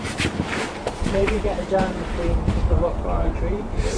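People talking in a group, the words indistinct, with a low rumble underneath in the second half.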